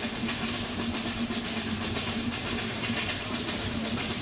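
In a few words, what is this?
steam whistle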